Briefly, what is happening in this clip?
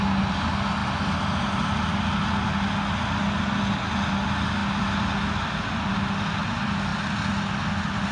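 Claas forage harvester and a tractor running at working speed while lifting grass for silage: a steady machine hum with a constant low drone.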